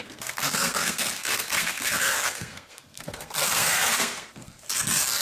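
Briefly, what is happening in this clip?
Plastic vacuum-bag film and mesh flow media being torn and peeled off a freshly oven-cured composite layup.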